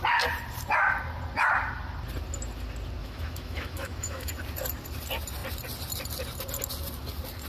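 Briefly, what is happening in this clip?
Young German shepherd pawing and sniffing at the base of a wooden fence.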